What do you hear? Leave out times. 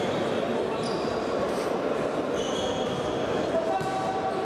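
Futsal being played in a sports hall: shoes squeak sharply on the court floor again and again, with the thud of the ball being kicked. Players' voices ring out over a steady din in the reverberant hall.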